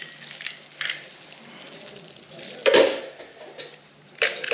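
Metal brush-cutter parts being handled during assembly: a few short clinks and knocks, the loudest about three seconds in and a small cluster near the end.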